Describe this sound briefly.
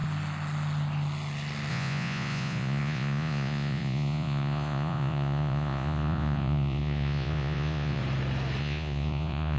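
P-51 Mustang's V-12 piston engine running as the plane rolls along the runway.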